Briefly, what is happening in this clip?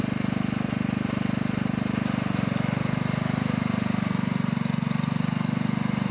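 Lawnmower engine running steadily.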